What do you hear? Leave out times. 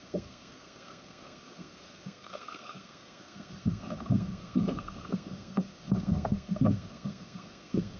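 A run of irregular knocks and thumps against a kayak hull.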